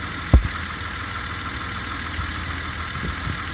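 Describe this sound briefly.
Steady mechanical hum of a BMW E32 with its systems running, even throughout.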